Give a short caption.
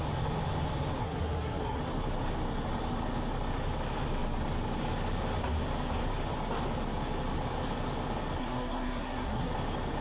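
Mercedes-Benz Citaro C2 city bus with a Voith automatic gearbox, running with a steady low drone.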